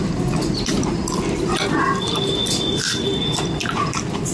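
Close-up chewing of a mouthful of spicy fried pointed gourd, wet mouth sounds with scattered small crisp clicks and crunches.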